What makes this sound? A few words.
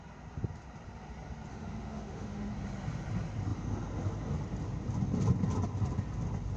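train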